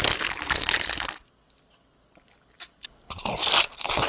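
Close-miked crunchy food being bitten and chewed, recorded on a Sennheiser MKH 416 shotgun microphone. Loud crunching stops about one and a half seconds in, leaving a near-silent gap with a couple of small clicks, then another burst of crunching comes near the end.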